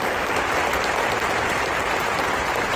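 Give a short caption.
Large stadium crowd of supporters applauding: a dense, steady clatter of clapping.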